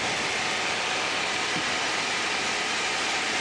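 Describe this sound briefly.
Light single-engine aircraft's engine and propeller running steadily at cruise power, heard inside the cockpit as an even rushing drone with a faint steady hum.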